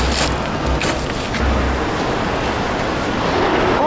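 Wind buffeting the microphone outdoors, rumbling in patches during the first two seconds, with a sharp knock at the very start and a lighter one about a second in.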